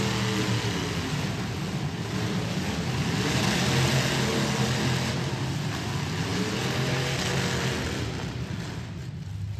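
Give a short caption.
Several demolition derby car engines running and revving at once, their pitch rising and falling over and over as the cars push and ram each other, with a few short bangs from collisions.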